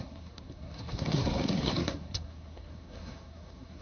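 Industrial single-needle sewing machine stitching a seam through mink fur in one short run of about a second, starting about a second in, with a few sharp clicks around it.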